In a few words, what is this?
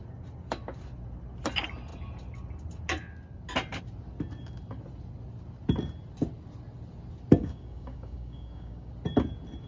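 gym weights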